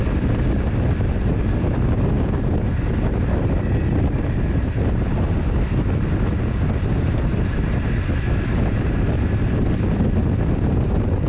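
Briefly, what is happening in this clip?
Lucerne–Engelberg Express train running at steady speed, heard from inside the carriage as an even low rumble of wheels and track.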